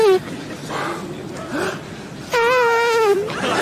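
A high-pitched human vocal whine: a short falling squeak just after the start, then one long wavering held note in the second half.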